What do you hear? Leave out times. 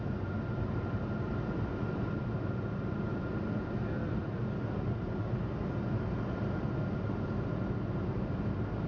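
Robin DR400 light aircraft's piston engine and propeller running steadily in flight, heard from inside the cockpit as a constant loud drone with a thin steady high whine over it.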